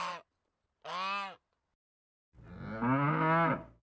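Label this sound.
swan, cow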